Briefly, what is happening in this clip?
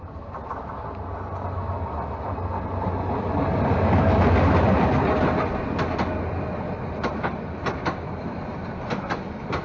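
An intercity train passing close on the next track, heard from the open window of a moving train.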